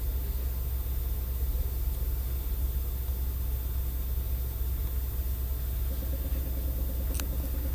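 Steady low-pitched background rumble, with a single faint click about seven seconds in.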